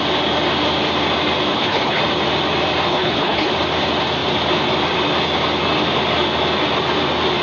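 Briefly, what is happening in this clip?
John Deere 4020 tractor's six-cylinder engine running steadily under load while pulling a rotary cutter (brush hog), an even, unchanging mechanical drone.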